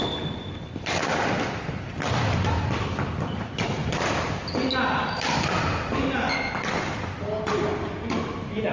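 Badminton rally in a large hall: several sharp racket-on-shuttlecock smacks a second or more apart, with footfalls on the wooden court and voices in the background.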